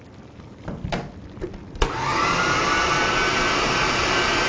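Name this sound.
food processor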